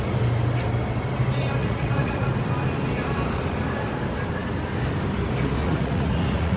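A steady low hum under a loud, even wash of noise, with voices mixed in.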